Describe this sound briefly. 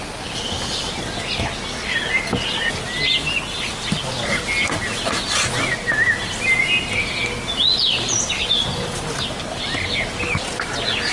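Small birds chirping and singing throughout, with scattered sharp taps and clicks of a knife on a wooden cutting board as tomatoes are sliced.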